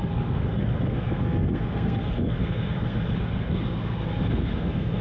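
Wind buffeting the microphone in a loud, gusty low rumble, over the faint drone of a container ship and its tug working across the harbour.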